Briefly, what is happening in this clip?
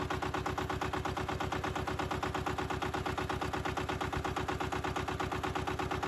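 Mitsubishi MT372 garden tractor's 0.7-litre two-cylinder diesel engine running just after a start on starting fluid, with a rapid, even diesel clatter. Its dash has been modified, so the glow plugs can't be used.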